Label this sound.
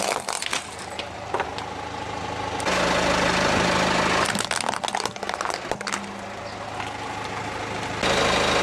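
car crushing toys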